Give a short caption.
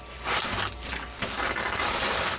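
A hanging plastic sheet being grabbed and pushed aside, crinkling and rustling.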